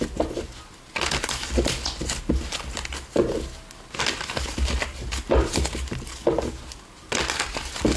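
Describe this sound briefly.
A deck of tarot cards being shuffled by hand.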